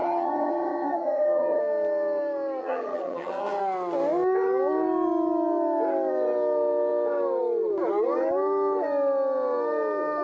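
A pack of wolves howling in chorus: several long, overlapping howls that slide up and down in pitch, breaking off and rising again about three and about seven and a half seconds in.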